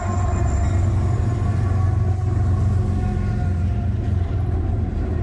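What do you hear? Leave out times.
Norfolk Southern empty coal train passing.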